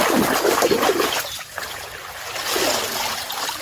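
Water splashing and sloshing as a mesh basket is scooped through shallow water. It is loudest in the first second and a half, with a second, smaller splash about three seconds in.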